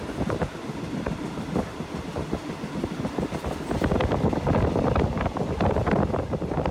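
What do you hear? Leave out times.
Passenger train running along the track, heard from inside the carriage.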